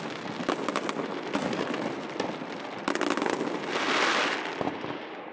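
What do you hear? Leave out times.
Aerial fireworks display over a harbour: shell bursts and pops in quick, dense succession.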